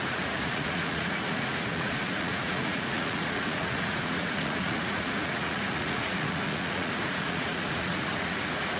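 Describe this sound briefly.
Small waterfall cascading over rocks into a pool: a steady, unbroken rush of falling and splashing water.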